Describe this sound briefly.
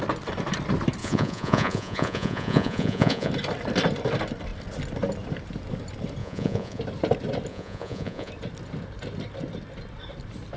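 A draft horse's hooves clip-clopping as it pulls in harness, with a dense rattling and clattering of the cart and harness gear.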